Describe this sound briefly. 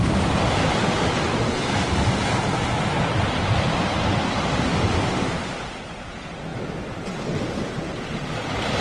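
Ocean waves.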